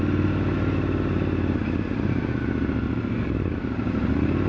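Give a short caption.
Triumph Scrambler 1200 XC's 1200 cc parallel-twin engine running on the move, its note rising and falling several times with the throttle.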